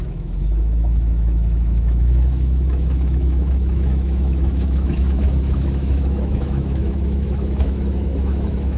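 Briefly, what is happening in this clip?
1994 Geo Tracker's four-cylinder engine pulling the small 4x4 slowly up a rough dirt trail, a steady low hum that swells and eases off several times with the throttle.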